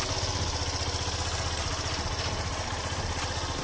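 Yamaha FZ-S V2.0's 149 cc single-cylinder four-stroke engine idling steadily.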